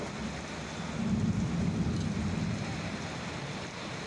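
Heavy rain pouring steadily in a thunderstorm, with a low roll of thunder swelling about a second in and fading by about three seconds in.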